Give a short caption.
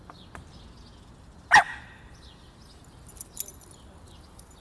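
Small dogs at play, with two sharp barks.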